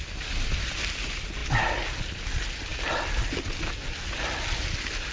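Canyon Grizl gravel bike, fully rigid, rolling down a rooty forest trail covered in dry fallen leaves: steady tyre and wind rumble with the bike rattling over the ground. A few short bursts of hard breathing from the rider break in, about one and a half and two and a half seconds in.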